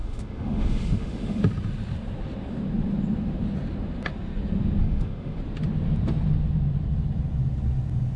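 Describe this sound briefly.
Road and engine noise inside a moving car's cabin.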